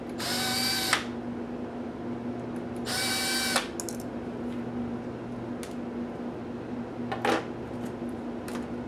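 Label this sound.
electric screwdriver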